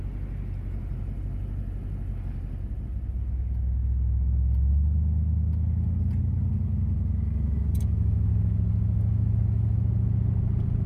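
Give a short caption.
1964 Lincoln Continental's 430 cubic-inch V8 running, a steady low rumble heard from inside the car.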